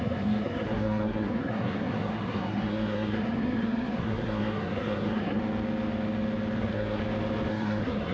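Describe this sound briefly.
Paramotor trike engine and propeller revving up hard.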